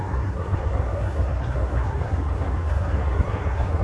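Steady low rumble and hiss of outdoor urban background noise.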